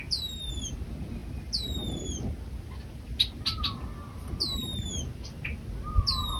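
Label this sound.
songbird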